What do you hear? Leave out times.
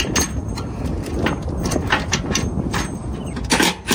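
A hand ratchet turns a thread-cutting bolt into the steel truck frame, with repeated clicks and a rough grinding as the bolt cuts its threads.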